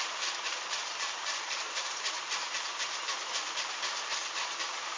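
Steam locomotive working hard, its exhaust chuffing in a steady rhythm of about three beats a second, with a hiss of steam; the beats grow fainter near the end.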